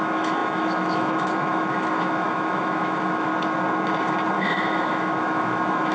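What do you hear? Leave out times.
Steady electrical hum made of several unchanging tones, one low and a cluster higher up, with a few faint small clicks scattered through it.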